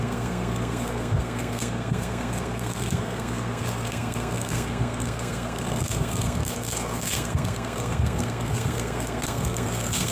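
Scattered light clicks and crinkles of plastic packaging and fake nails being handled, over a steady low hum.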